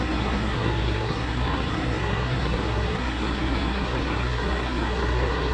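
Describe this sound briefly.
Steady low mechanical hum with several constant drone tones.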